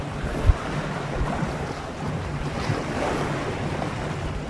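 Sea waves washing against shoreline rocks, with wind on the microphone and a brief low knock about half a second in.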